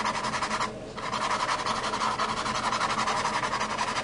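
Small paintbrush scrubbing oil paint on canvas in rapid short strokes, a soft steady scratching with a brief pause about a second in, as petal edges are blended into the background.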